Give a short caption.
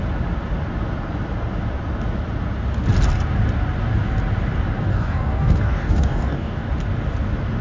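Tyre and road noise of a car driving on a highway, heard from inside the car: a steady low rumble.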